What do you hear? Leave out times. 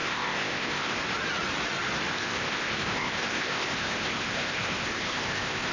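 Steady rain falling, an even hiss with no breaks.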